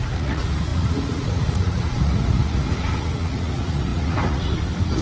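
Steady low mechanical rumble, with a few faint clicks and rustles as the transmission's plastic wiring connector is handled.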